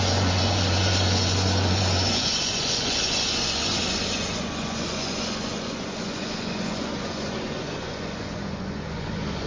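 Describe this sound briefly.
Steady outdoor rumble and hiss of a parking lot at night.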